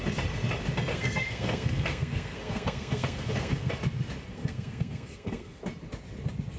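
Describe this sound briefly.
Passenger coaches of an express train rolling past at speed, their wheels clattering over rail joints in a rapid, steady rhythm over a low rumble.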